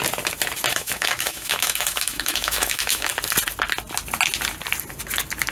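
Clear plastic parts bag crinkling and rustling in the hands, a dense irregular crackle throughout, as it is handled to get at the valve stem seals inside.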